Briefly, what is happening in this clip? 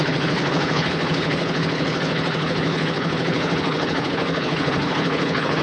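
Concrete mixer-and-lift machine's engine running steadily, with a rapid, even beat.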